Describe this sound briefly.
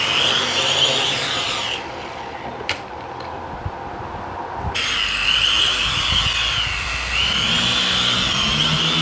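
Kaideng K70C quadcopter's electric motors and propellers whining, the pitch wavering up and down with the throttle.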